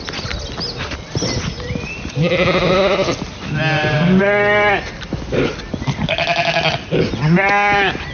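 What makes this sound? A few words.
sheep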